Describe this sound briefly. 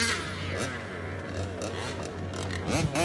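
Engines of several 1/5-scale RC off-road race cars revving up and down as they race, the pitch rising and falling with the throttle.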